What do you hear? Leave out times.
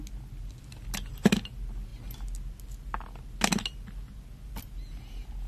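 Hard plastic and a circuit board handled and pried apart with a screwdriver as a Kyoritsu KEW MATE 2012RA clamp multimeter is taken apart: scattered sharp clicks and small knocks, a few of them louder.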